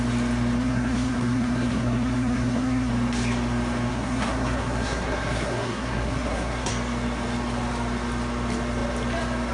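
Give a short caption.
Butchers' knives clinking and knocking now and then as a beef carcass is cut on a cutting block, over a steady electric hum.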